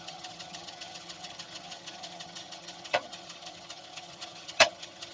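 Small metal parts clicking as a tiny brass fitting is worked by hand into the brass-clad cylinder of a model steam engine, with a soft click about two and a half seconds in and a sharp one about four and a half seconds in. A faint, fast, even ticking runs underneath.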